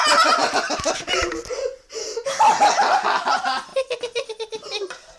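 People laughing hard in a small room, with a long run of quick, breathy laughs near the end.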